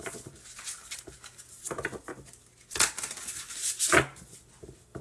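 Tarot cards being shuffled by hand: a run of short papery slaps and rustles, the loudest about three and four seconds in.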